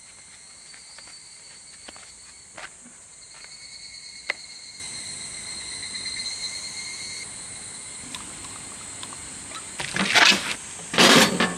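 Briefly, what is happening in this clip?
Steady high-pitched chirring of crickets.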